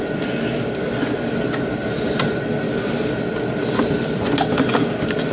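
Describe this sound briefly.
Scattered light plastic clicks and taps as a 12-volt power port is pressed into a plastic dash panel by hand, over a steady background hum with a faint high tone.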